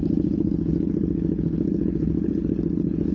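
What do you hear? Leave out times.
Ducati Panigale V2's 955 cc Superquadro V-twin idling steadily through a full titanium Vandemon exhaust, warming up after a cold start.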